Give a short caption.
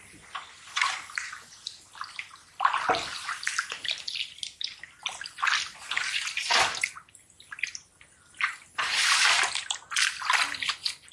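Hands sloshing and squelching in shallow muddy water, in many short, irregular splashes and drips with brief quiet gaps between them.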